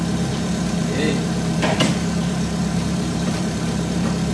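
Small car engine idling steadily, with a sharp knock about two seconds in from a snow brush working the frosted bonnet and windscreen.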